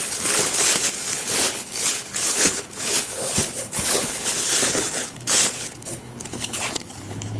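Clear plastic wrapping crinkling and rustling in uneven surges as it is pulled back from a boxed dumbbell.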